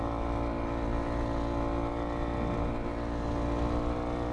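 Fuel-injected four-stroke single-cylinder engine of a 2020 Kawasaki KX250F dirt bike, running under way and held at a nearly steady pitch, with a low rumble underneath.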